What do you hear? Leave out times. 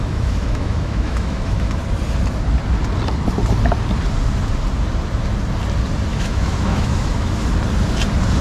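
Wind rumbling on a GoPro's microphone over street traffic noise.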